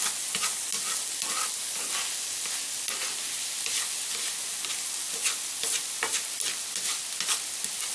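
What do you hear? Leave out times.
Eggs, shrimp and zucchini sizzling in a hot frying pan as a spatula stirs the setting eggs around.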